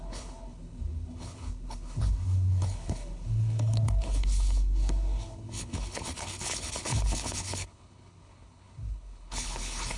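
A fingertip rubbing over pencil graphite on drawing paper, smudging and blending the shading, in scratchy strokes. The strokes stop for about a second and a half after the middle, then start again.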